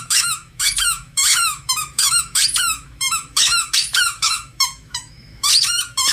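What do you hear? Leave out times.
A dog chewing a big squeaky plush lamb toy, working its squeaker over and over.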